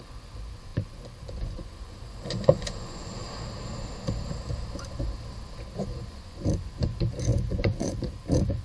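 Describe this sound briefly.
Hand tool working a fastener under a car's hood.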